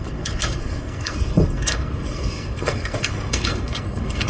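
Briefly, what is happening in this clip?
Scattered light metallic clicks and clinks with a few sharper knocks, from a metal bar and tools working a polyurethane bush, slicked with washing-up liquid, into the rear axle's mounting eye.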